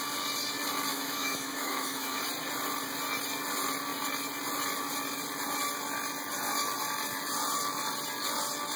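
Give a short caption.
Klotz copying lathe turning an axe handle: its motor and cutter head run steadily, shaving the wooden blank in a continuous rough cutting noise over a constant low hum.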